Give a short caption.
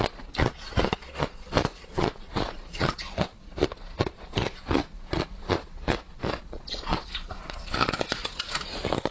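Clear ice being bitten and chewed.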